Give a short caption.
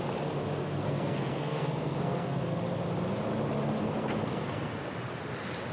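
Motorboat engines running, over the rush of surf and wind on the microphone.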